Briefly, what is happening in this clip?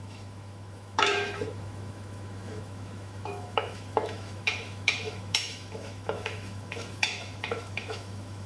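A wooden spoon stirring sautéing onions in a stone-coated pot, knocking and scraping irregularly against its sides and base.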